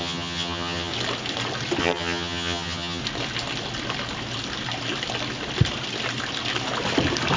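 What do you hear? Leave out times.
Bass boat livewell with its pump running: water trickling and spraying into the well over a steady low hum, with a few brief splashes as hands reach into the water.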